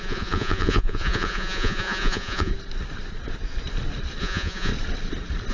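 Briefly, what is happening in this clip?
Mountain bike rolling fast down a leaf-covered dirt trail.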